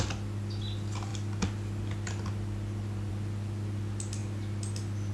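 Scattered computer keyboard and mouse clicks, about half a dozen sharp taps, over a steady low electrical hum.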